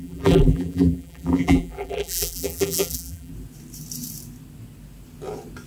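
Plastic blender jar knocked loose from its base with one sharp clunk, then handled and tipped, the shredded ping-pong ball fragments rattling and sliding around inside it.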